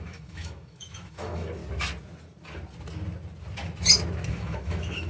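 Fischer's lovebirds giving short, shrill chirps and squeaks among scattered clicks and knocks, over a low steady rumble. The loudest, shrillest call comes about four seconds in.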